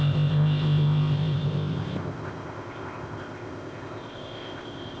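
Steady drone of an electric appliance left running on the mains. A loud hum and a high whine stop abruptly about two seconds in, leaving a quieter steady rush.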